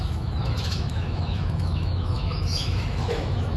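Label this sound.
rooster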